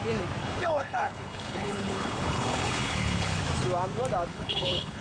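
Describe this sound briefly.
A motor vehicle passes by on the street.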